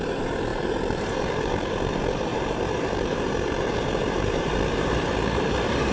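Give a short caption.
Pressurized liquid-fuel camp stove burning at full flame with a steady rushing noise and a low rumble, gradually getting louder.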